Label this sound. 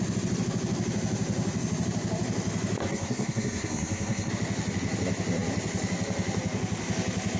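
motorcycle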